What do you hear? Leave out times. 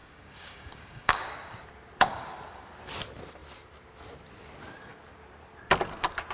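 Sharp metallic clicks and knocks of a hand tool working a rusted fastener under a car.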